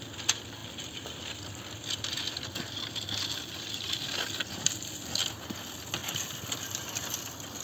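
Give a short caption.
Hand-washing of metal pots.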